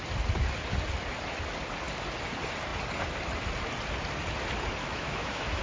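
Shallow mountain stream flowing over rocks, a steady rushing, with a few low bumps in the first second.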